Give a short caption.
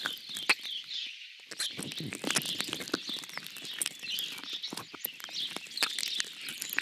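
Recorded birdsong: many small birds chirping and twittering in a dense, continuous chorus, with scattered light clicks.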